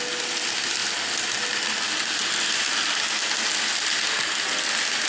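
N scale model train, an Amtrak F40PH locomotive model hauling passenger cars, rolling past on the track: a light, steady rattle and hiss of small wheels and motor with fine clicks. It gets louder over the first second or so and then holds.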